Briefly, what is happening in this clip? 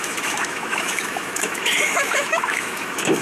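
Swimming-pool water splashing and dripping around a wet tennis ball being handled and thrown, with scattered small clicks and knocks.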